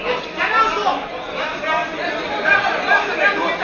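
Crowd chatter: many overlapping voices of spectators talking and calling out at once, with no single voice standing out.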